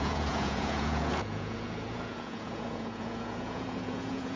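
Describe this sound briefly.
Off-road vehicle engine running as it drives.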